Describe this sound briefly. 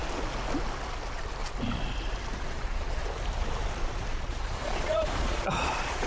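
Surf washing and splashing against the boulders of a rock jetty, a continuous rushing wash.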